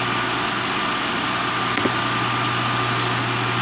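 Steady hiss and low electrical hum of the recording setup, with a single sharp computer mouse click about two seconds in.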